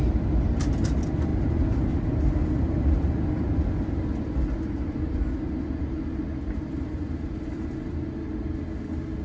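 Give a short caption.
Airbus A350-900 landing rollout heard from a window seat by the wing: a loud, steady rumble of the Rolls-Royce Trent XWB engines and the wheels on the runway.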